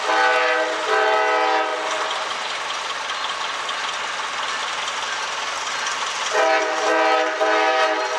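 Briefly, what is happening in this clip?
Multi-chime air horn of a Norfolk Southern GE C40-9W diesel locomotive.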